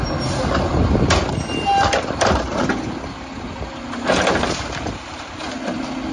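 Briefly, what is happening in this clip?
Garbage truck running.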